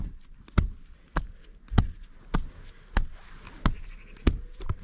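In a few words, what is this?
knocking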